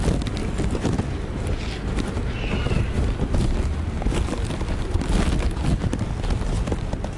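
Crunching footsteps at a walking pace, roughly one a second, over continuous crackling and rustling, with wind rumbling on the microphone.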